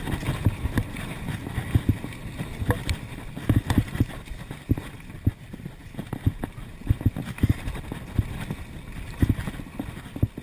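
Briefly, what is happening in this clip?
Mountain bike riding along a dirt singletrack: a steady rumble of tyres on the trail with frequent sharp knocks and rattles from the bike over bumps.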